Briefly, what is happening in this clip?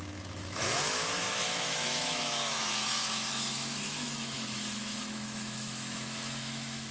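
Open-exhaust race engine of a dirt drag truck idling with a low steady note.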